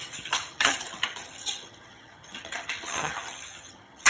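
Cardboard packing and metal grill parts being pulled out of a box and handled: rustling and scraping of cardboard with scattered light knocks, and a sharper knock near the end.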